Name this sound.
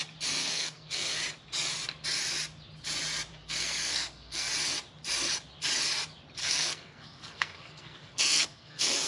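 spray can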